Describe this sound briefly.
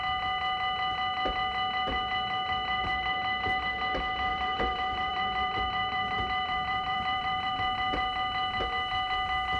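Level-crossing bell ringing steadily in a fast, even pulse, over the faint wheel knocks of a passenger train crossing slowly.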